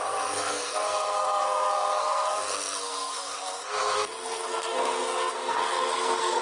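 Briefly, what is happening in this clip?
Wood lathe running while a hand-held turning tool cuts into the spinning wood blank: a steady scraping hiss of the cut over the lathe's motor whine.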